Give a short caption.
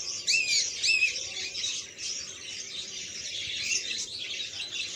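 Small birds chirping on and off in short arched chirps, over a soft sizzle of garlic, ginger and onion frying in oil in a pan.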